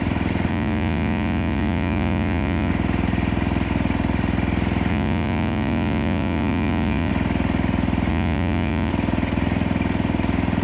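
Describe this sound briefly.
An engine running steadily at an even speed, with no change in pitch or level.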